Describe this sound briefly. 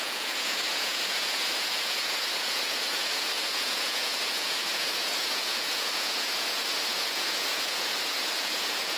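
Whitewater rapids rushing steadily over boulders in a shallow river.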